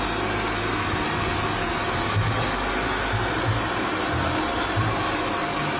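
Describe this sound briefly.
Robot vacuum cleaner running steadily with an even whirring hum from its motor and brushes, with a few soft low knocks scattered through it.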